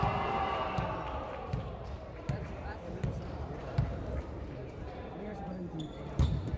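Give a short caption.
Volleyball rallies in a large, echoing gym: several sharp smacks of the ball being hit.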